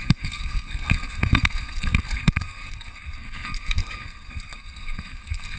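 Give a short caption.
Mountain bike rolling fast down a dirt forest trail, heard from a camera on the rider: a continuous rumble of tyres on the ground with wind on the microphone. Repeated sharp knocks and rattles come from the bike hitting bumps and roots.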